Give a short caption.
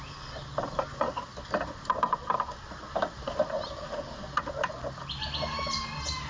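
Hands handling a car's wiring loom and plastic connectors: scattered sharp clicks and rustles over a steady low hum.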